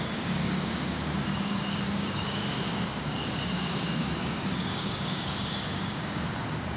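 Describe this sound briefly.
Steady low rumble of motor-vehicle noise, with a few faint high thin tones coming and going.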